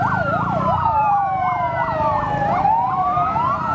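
Fire engine sirens sounding together. A fast yelp sweeps up and down about three times a second for the first few seconds, over slower rising and falling wails that carry on throughout.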